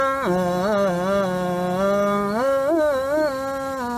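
A man's solo voice singing Ethiopian Orthodox liturgical chant (zema): one long melismatic phrase held on a vowel, with wavering ornaments. It drops lower about half a second in and climbs back up in the last part.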